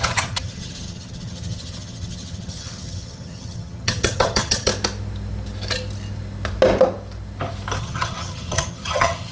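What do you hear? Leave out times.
Utensils clinking, knocking and scraping against a bowl while banana bread ingredients are mixed.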